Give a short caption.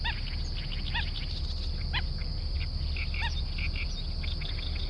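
Short, sharp bird calls repeated over a steady high-pitched insect drone.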